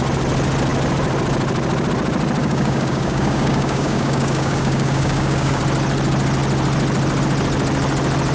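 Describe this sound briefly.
Helicopter rotor and turbine noise heard from on board: a loud, steady drone with a constant low hum.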